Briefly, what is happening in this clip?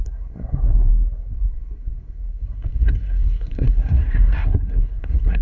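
Underwater sound picked up by a speargun-mounted camera: a steady low rumble of water moving past the housing, with scattered crackling clicks throughout.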